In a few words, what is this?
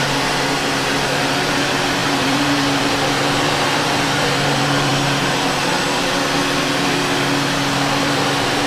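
vacuum cleaner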